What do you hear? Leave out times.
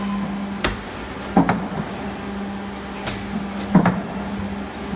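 Kaolin filter press machinery.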